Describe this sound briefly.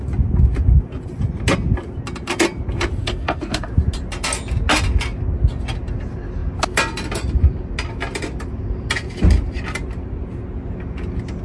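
Stainless-steel frame and folding wire legs of a Snow Peak Flat Burner clicking and clinking as they are unfolded and handled, an irregular scattering of sharp clicks and light knocks.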